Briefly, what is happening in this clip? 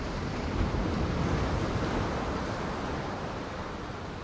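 Heavy storm surf breaking and washing ashore, with wind rumbling over it; the noise swells and eases as the waves come in.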